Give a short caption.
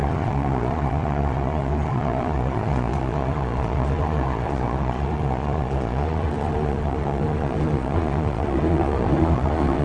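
Running noise of a Yokohama Municipal Subway 3000A-series train with Mitsubishi GTO-VVVF traction, heard inside the car: a steady low rumble of the moving train.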